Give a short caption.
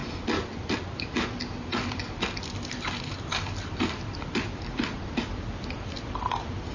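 Matcha-powdered ice cubes being bitten and chewed close to the microphone.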